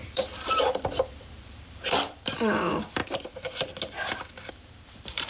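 Scattered clicks and taps of plastic toy horse figures being handled and set down on a hard surface, the sharpest knock about one and a half seconds in. A short voice sound follows about half a second later.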